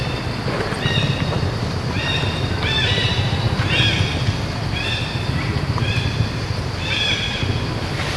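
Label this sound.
bird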